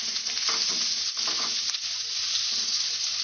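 Vegetables and meatball slices sizzling in hot oil in a nonstick wok, with a spatula stirring and scraping them around the pan in short strokes over a steady frying hiss.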